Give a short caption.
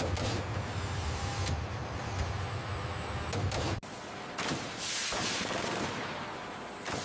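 Factory machinery sounds.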